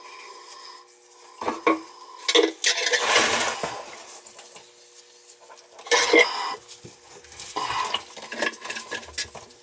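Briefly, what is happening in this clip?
Irregular clinks, clicks and scraping as dauber-topped cans of PVC primer and cement are handled and white PVC drain fittings are swabbed and knocked together.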